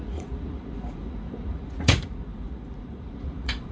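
Sharp click about two seconds in and a softer one near the end, over a low steady room hum, while beer is drunk from a glass mug.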